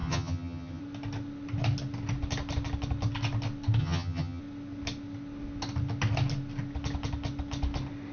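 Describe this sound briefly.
Computer keyboard typing, faint, in irregular bursts of keystrokes with short pauses between them.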